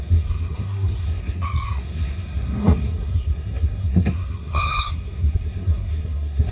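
A baby monkey crying in short, clear, high calls: a few faint ones in the first two seconds and the loudest, a call that rises and falls, about five seconds in, over a steady low hum. The crying is taken by the owner for the baby missing its mother and wanting warmth.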